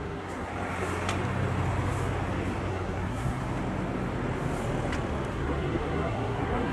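ChS7 DC electric passenger locomotive approaching with its train of coaches: a steady low hum over the rumble of wheels on rails, growing louder about a second in, with a few sharp clicks.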